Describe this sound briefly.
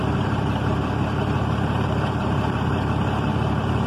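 Ford van engine idling steadily, heard from under the open hood.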